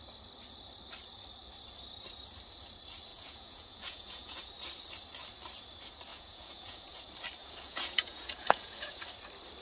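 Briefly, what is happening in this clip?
Crickets trilling steadily.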